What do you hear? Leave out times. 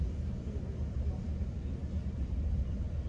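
Steady low rumble of a moving GO Transit commuter train, heard from inside a bilevel passenger coach.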